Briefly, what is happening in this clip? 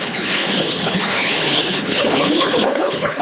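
Brushed electric motors of RC monster trucks whining as they race, rising and falling in pitch over tyre and chassis noise on a hard floor.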